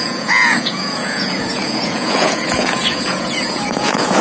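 Outdoor ambience with a steady high-pitched insect drone, a brief call about half a second in, and a few sharp clicks and scrapes near the end as hands pick small fish off dry, cracked mud.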